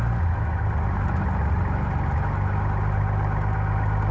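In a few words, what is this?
airplane engine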